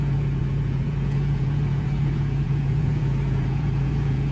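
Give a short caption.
Tractor engine running flat out at steady high revs while it drives a PTO-powered trailed maize chopper through standing maize. The engine and chopper make a steady, unchanging drone, heard from inside the tractor cab.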